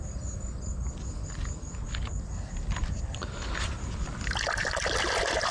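A hand splashing and rinsing in shallow river water, a quick run of splashes starting about four seconds in.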